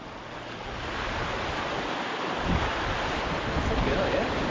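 Sea surf breaking and washing over shoreline rocks, growing louder over the first couple of seconds, with wind buffeting the microphone and a low thump a little past halfway.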